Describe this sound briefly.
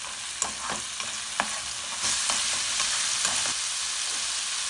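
Tofu, chili peppers and green onion sizzling in a frying pan with oyster sauce as they are stir-fried, with sharp taps and scrapes of the spatula against the pan scattered through the steady hiss.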